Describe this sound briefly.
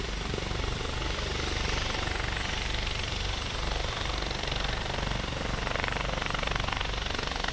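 Airbus Helicopters AS365 Dauphin twin-turbine helicopter running on the ground with its rotors turning before take-off. A steady low rotor beat sits under a turbine whine that comes and goes.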